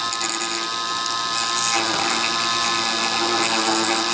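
Dremel rotary tool running at high speed with a steady whine, spinning a length of 3 mm plastic filament against a 3D-printed part so that the friction melts and welds the plastic.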